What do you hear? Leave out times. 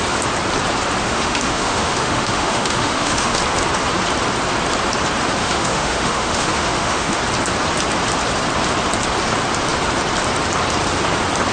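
Steady rain falling, a dense even hiss with many individual drops ticking through it.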